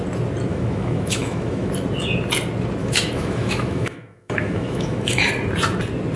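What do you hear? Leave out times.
Close-miked chewing of rice and chicken curry, with scattered sharp wet mouth clicks over a steady low hum.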